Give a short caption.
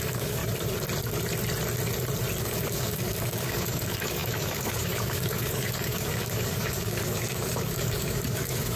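Starch-coated chicken thigh pieces deep-frying in hot oil: a steady, dense sizzle and crackle of bubbling oil, with a few sharper clicks.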